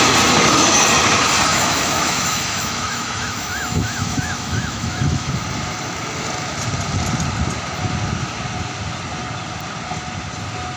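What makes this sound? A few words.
train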